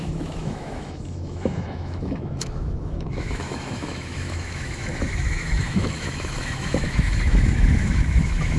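Wind on the microphone and water slapping against a fishing kayak's hull, with a few sharp mechanical clicks from the gear. A steady hiss sets in about three seconds in, and heavier low buffeting comes near the end.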